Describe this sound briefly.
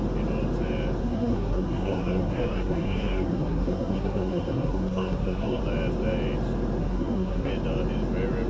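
Steady engine and road drone heard from inside a moving vehicle's cabin.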